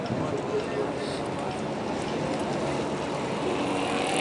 Barcelona - Sota el Banc
Under the Bench